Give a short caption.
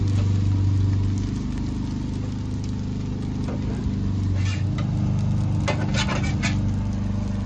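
Eggs and rice sizzling on a flat-top griddle, with a metal spatula scraping and tapping on the griddle plate in several bursts, over a steady low hum.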